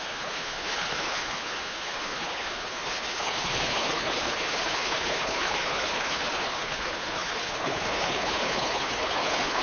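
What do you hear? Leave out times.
Small waves breaking and washing up on a sandy beach.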